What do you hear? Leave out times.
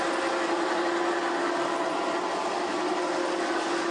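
G-scale model train running across a trestle on its track: a steady running noise with a constant hum from the locomotive and rolling cars.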